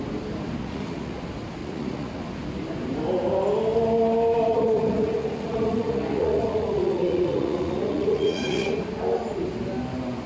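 A man's voice chanting one long, slowly wavering note, starting about three seconds in and ending near the end, over a steady background hum. A brief high-pitched ring comes just before the chant ends.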